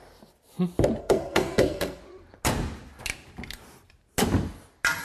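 Hinge pins being knocked up and out of a pre-hung door's metal butt hinges: several sharp metal knocks and thunks at uneven intervals, one every second or so.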